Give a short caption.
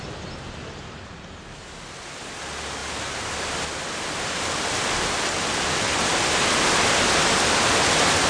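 Heavy rain pouring down as a steady, even hiss.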